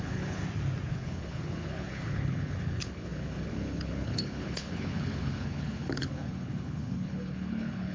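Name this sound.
lighter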